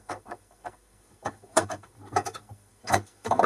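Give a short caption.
Metal parts of a home-made lathe bed being handled and fitted.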